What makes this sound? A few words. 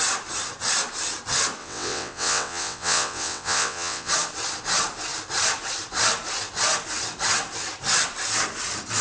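handsaw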